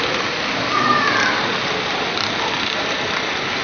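HO-scale model freight train rolling past on the track: a steady rolling hiss of wheels with a few sharp clicks, and a brief high squeal about a second in.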